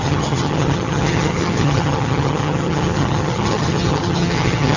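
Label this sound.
hand rubbing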